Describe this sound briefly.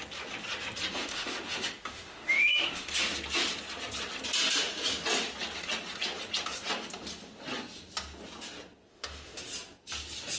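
Workroom clatter: scattered clicks, knocks and rubbing noise.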